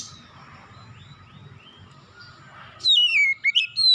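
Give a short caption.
Oriental magpie-robin (kacer) singing.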